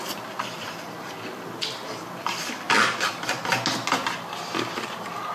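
Plastic fork clicking and scraping in a plastic salad bowl as salad is picked up, a cluster of sharp clicks about two and a half to four and a half seconds in.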